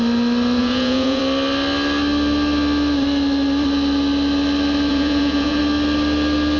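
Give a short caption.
Kawasaki ZX-10R inline-four engine at high revs, heard from an onboard camera.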